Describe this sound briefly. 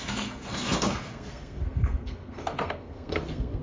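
A fabric shower curtain rustling as it is handled and pushed aside, its rings scraping on the metal rod.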